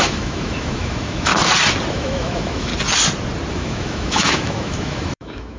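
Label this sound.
kitten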